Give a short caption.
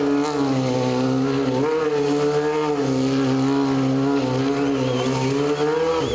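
Stunt motorcycle's engine held at high revs, the pitch rising and falling over and over as the rider spins the rear tyre in burnout circles.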